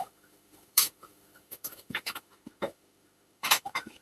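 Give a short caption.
Small clicks, knocks and scrapes as a plastic bumper cover and its fittings are handled.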